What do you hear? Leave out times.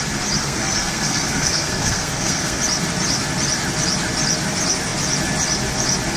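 Kaman K-MAX helicopter's Honeywell T53 turboshaft engine running on the ground with its intermeshing rotors turning.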